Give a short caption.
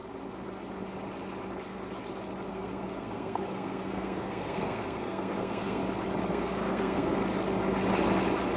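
A steady, even-pitched mechanical drone that grows slowly louder.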